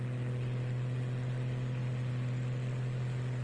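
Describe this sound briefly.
Oliver farm tractor's engine running hard at a steady pitch under load as it drags a weight-transfer pulling sled at a slow, even speed.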